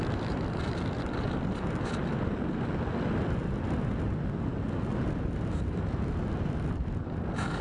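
Steady wind rush over the microphone of a camera riding on a flying RC glider, with a few faint ticks near the end.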